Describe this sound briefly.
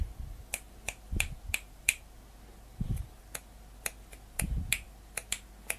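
Plastic Lego Technic pieces clicking and rattling as a hand rummages through plastic parts trays for a piece: a string of faint, sharp, irregular clicks with a few soft thumps.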